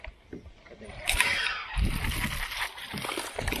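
Small sunfish splashing at the water's surface as it is reeled in and lifted from the water, with line handling and low wind rumble on the microphone.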